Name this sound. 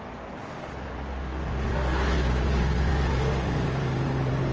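vehicle engine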